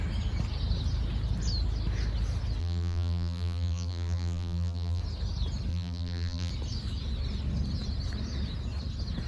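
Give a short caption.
Small birds chirping now and then in a wooded park over a steady low rumble.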